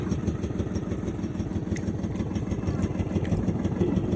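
A motor vehicle engine running steadily close by, a rapid low chugging that grows slightly louder.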